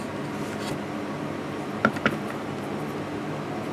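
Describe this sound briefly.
Steady low background hum with small handling noises.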